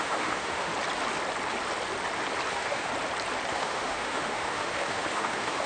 Brook, In the river, stream, traffic sound, birds
Zoom H2n MS+XY